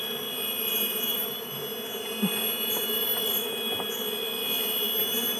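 Steady buzzing of a disturbed Asian honeybee (Apis cerana) colony around its freshly opened tree-hollow nest, over a steady high trilling of forest insects. A few faint knocks come through, one about two seconds in.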